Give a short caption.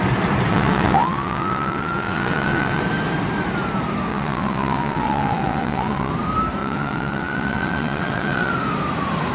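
A fire engine's diesel engine runs and grows louder as the truck pulls out.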